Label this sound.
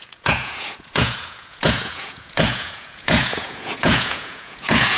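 felling wedge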